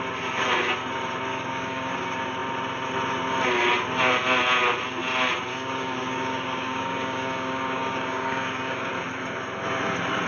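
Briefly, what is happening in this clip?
Small petrol engine running steadily at speed, driving a forage chopper.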